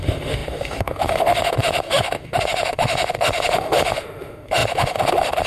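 Airsoft rifle firing full-auto in long, rapid bursts close by, three of them, the first starting about half a second in, with short breaks between.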